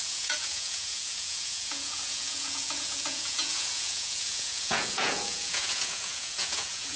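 Balls of ground lamb sizzling in a light coat of oil on a hot flat-top griddle, with a few taps and scrapes of a metal spatula on the griddle plate. The loudest scrapes come a little past halfway.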